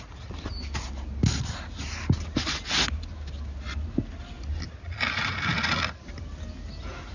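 Handling noise from a phone camera being positioned and mounted by hand: a few sharp knocks and clicks and short bursts of rustling and scraping, over a low steady rumble.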